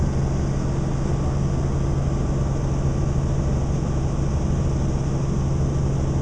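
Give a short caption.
A helicopter's engine and rotor running steadily in flight, heard from inside the cabin: a loud, constant drone with a steady low hum that does not change.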